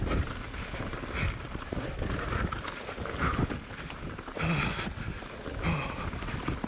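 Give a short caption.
Mountain bike (YT Jeffsy trail bike) rattling and crunching as its tyres roll fast over loose rock and mud, with irregular knocks and louder bursts, and wind buffeting the microphone.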